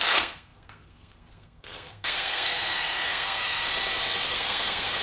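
Ryobi cordless drill spinning a paddle mixer in a bucket of joint compound, thinning the mud with added water. It gives two short bursts, then from about two seconds in runs steadily at speed.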